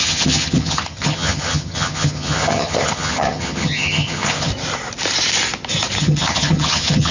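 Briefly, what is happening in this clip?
Cloth rag rubbing wood stain into a bare wooden frame, in irregular scratchy strokes with small knocks and scrapes as the frame is handled.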